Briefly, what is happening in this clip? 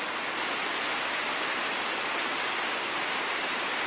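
Creek water pouring down a rocky cascade over stone ledges: a steady, unbroken rush of falling water.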